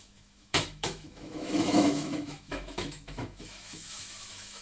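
A plastic drainpipe being handled and lifted upright against a workbench: two sharp knocks about a second in, a scraping rub, then several lighter clicks.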